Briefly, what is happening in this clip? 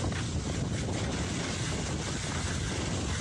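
Steady, loud rush of wind buffeting the microphone of a camera carried by a skier going downhill, mixed with the hiss of skis sliding on groomed snow.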